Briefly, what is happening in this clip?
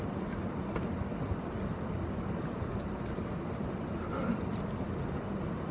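Steady low rumble of an indoor shooting range's ventilation, with a few faint clicks now and then.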